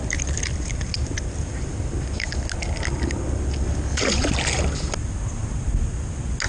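Handling a fishing rig from a kayak: scattered small clicks of hands and tackle, then a light splash about four seconds in as the cast bait lands in the water, with a low rumble of wind on the microphone underneath.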